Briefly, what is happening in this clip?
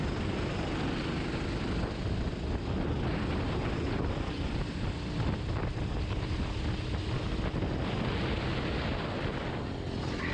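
Racing vehicles' engines running and passing continuously, a dense loud engine noise with faint engine tones drifting up and down in pitch as vehicles come and go.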